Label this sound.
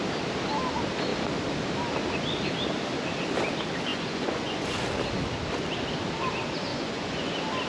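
outdoor ambience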